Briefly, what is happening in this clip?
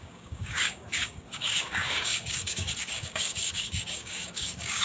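Rough cement flower pots being rubbed down by hand, rapid irregular rasping strokes over the dry concrete surface.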